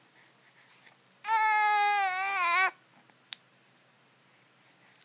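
A 3-month-old baby's single loud, high-pitched coo, about a second and a half long, starting about a second in; its pitch holds steady, then wavers and falls at the end.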